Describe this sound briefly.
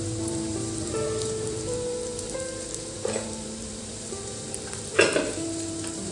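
Chopped onion and curry leaves hit hot oil with mustard seeds in a kadai and sizzle loudly.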